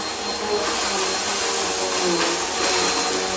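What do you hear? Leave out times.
Bissell bagless upright vacuum running as it picks up crushed dry food from a rug. Sharp clicks and rattles of debris being pulled up the nozzle sound over the steady motor whine, whose pitch dips briefly now and then as the head is pushed over the carpet.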